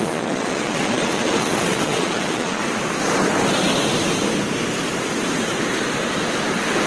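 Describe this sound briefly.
Sea waves breaking and washing up a sandy beach.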